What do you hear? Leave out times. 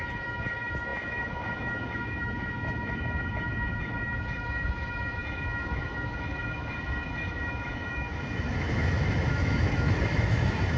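Grade crossing signal bell ringing steadily as a light rail trolley approaches.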